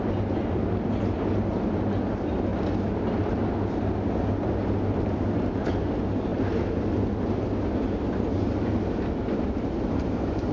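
Long metro escalator running: a steady low mechanical rumble and hum, with a few faint clicks.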